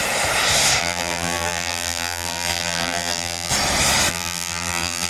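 Radio-controlled model jet's turbine engine running with a continuous jet roar, swelling and easing several times as the throttle is worked to hold the jet in a nose-up hover.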